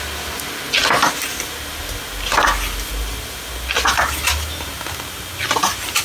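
Pages of a large-format paperback book being turned by hand: about four short paper rustles a second or so apart.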